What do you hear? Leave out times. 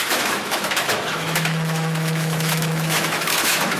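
Komar EM-40G auger compactor's screw auger crushing metal and plastic exercise-equipment parts: a dense, continuous run of cracks, snaps and crunches with louder bursts.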